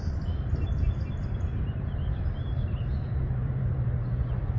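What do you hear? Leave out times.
Outdoor ambience: a steady low rumble throughout.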